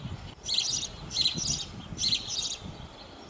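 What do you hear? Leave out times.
A small bird chirping over and over.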